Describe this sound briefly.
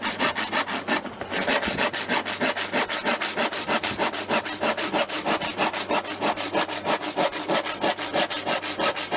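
Hand saw cutting through an MDF sheet in quick, even back-and-forth strokes. A few light clicks come before the sawing starts.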